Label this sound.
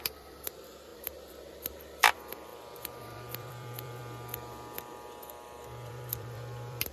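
hair clippers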